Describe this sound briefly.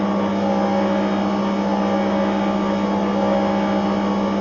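Electric stand mixer running at a steady speed, its motor giving a constant hum as it stirs a runny yeast pre-dough in a steel bowl.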